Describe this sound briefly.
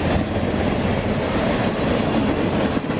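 Freight train cars rolling past, a loud steady rush with the wheels clacking over the rail joints.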